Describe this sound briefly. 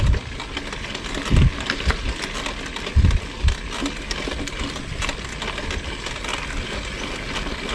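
Mountain bike rolling over a grassy dirt trail.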